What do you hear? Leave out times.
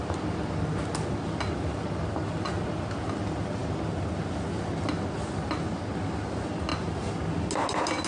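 Metal utensil clinking against a ceramic bowl while stirring thick brownie batter: scattered single clinks.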